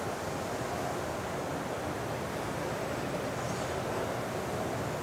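Steady, even background din of a busy exhibition hall, with one sharp click near the end.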